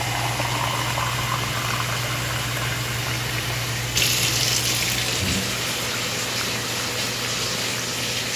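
Hot water running from a kitchen tap into a plastic cup, with a note that rises as the cup fills, then getting louder about halfway through. Near the end the water is poured from the cup into the pan of cooking vegetables.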